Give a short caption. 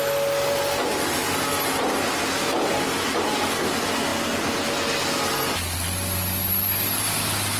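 Heavy diesel excavators running.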